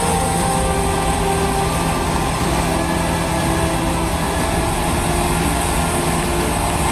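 Small excavator's engine and hydraulic drive running steadily as a hydraulic stump-planer attachment turns into a tree stump, a constant low drone.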